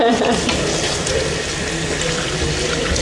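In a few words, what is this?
water tap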